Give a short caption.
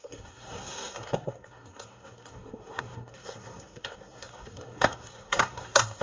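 Light clicks and taps of fingers handling a cardboard advent calendar box on a glass stovetop.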